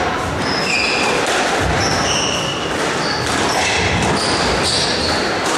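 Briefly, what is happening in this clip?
Squash rally.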